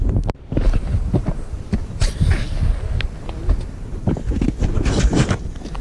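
Irregular thumps, knocks and scuffs of footsteps and clothing against a body-worn camera as the wearer gets up and moves over shoreline rocks, with a low rumble underneath.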